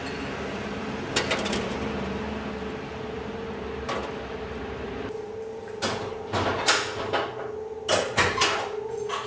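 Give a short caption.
A door being handled, with sharp knocks and rattles.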